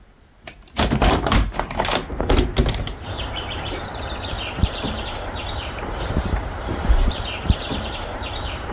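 Clattering and sharp clicks for about two seconds, then steady outdoor background noise through an open window, with birds chirping now and then.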